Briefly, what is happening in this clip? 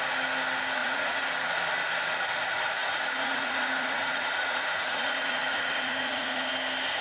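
CNC router spindle running at high speed with a pointed engraving bit cutting into a wooden panel. It gives a loud, steady high whine with hiss from the cutting.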